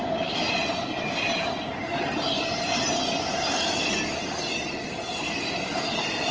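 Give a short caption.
Intermodal freight train's loaded well cars rolling past at close range: steel wheels clattering over the rail joints in a repeating rhythm, with a steady high whine from the wheels on the rails.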